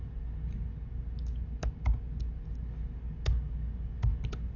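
A handful of separate computer keyboard key clicks, irregularly spaced, as keys are pressed one at a time.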